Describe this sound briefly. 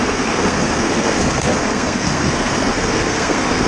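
Shallow stream rushing steadily over rocks close to the microphone, with a few sharp clicks.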